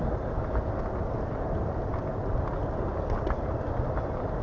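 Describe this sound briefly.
Steady riding noise from a Hiboy S2 Pro electric kick scooter under way: a low rumble of wind and tyres, with a thin steady whine running throughout.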